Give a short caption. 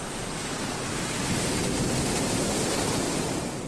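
Small waves breaking on a sandy beach and washing up the shore, a continuous surf that swells and eases.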